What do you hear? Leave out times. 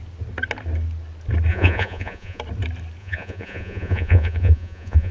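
Someone walking through dense woodland undergrowth: irregular footsteps and leaves and stems brushing and scraping, over low rumbling knocks of handling noise on the microphone.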